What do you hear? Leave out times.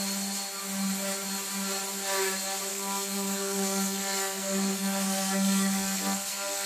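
Random orbital sander running steadily as it sands a cedar fence picket: a steady motor hum with a hiss of the pad on the wood, dipping briefly now and then as the sander is moved along the board.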